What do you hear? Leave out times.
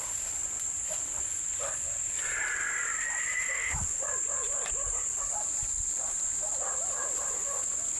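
Steady, high-pitched insect chorus.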